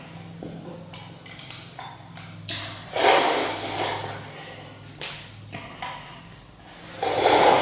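A boy slurping instant noodles and broth from a porcelain bowl: two long, loud slurps a few seconds apart, with a few light clinks of the utensils against the bowl.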